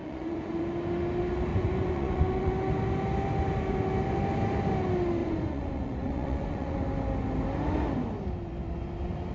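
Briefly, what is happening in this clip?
Peterbilt garbage truck with a Labrie Automizer side-loader body running.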